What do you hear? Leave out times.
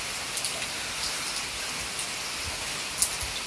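Steady rain falling on a garden, a constant hiss with scattered sharper drop hits.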